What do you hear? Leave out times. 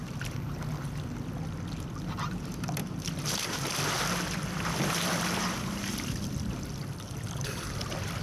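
Water sloshing and paddle splashes around a sea kayak, with two loud bursts of splashing.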